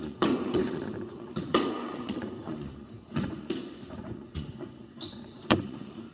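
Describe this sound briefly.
A ball being struck with rackets and bouncing off the walls and wooden floor of a squash court, with running footsteps.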